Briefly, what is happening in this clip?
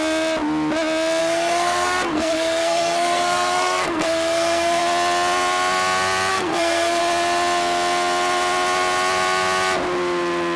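Sportbike engine at high revs under hard acceleration with wind rush, its pitch climbing steadily and dipping sharply for a moment several times, as at gear changes.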